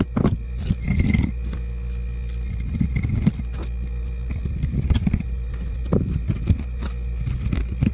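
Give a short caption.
Irregular clinks, knocks and scrapes of scrap copper windings being handled and packed into a small crucible.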